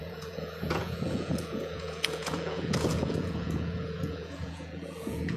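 John Deere excavator's diesel engine running steadily, with a series of irregular sharp knocks and clanks from the machine's work sounding over it.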